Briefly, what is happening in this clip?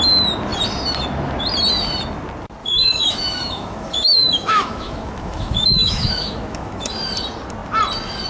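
Juvenile gull calling.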